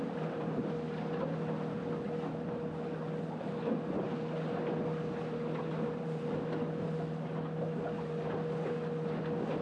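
Outboard motor of a small plate-aluminium boat running at a steady speed with the boat under way, holding one steady hum, with wind buffeting the microphone.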